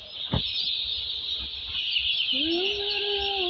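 Many day-old broiler chicks cheeping together in their crates: a dense, steady, high-pitched chorus. A single knock comes about half a second in, and a long held pitched tone starts about two and a half seconds in.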